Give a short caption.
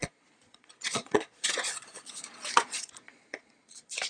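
Cardboard trading-card box being opened and its foil-wrapped pack handled.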